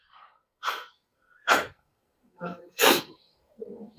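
Four short explosive bursts of breath from a man close to a handheld microphone, roughly a second apart, the last the loudest.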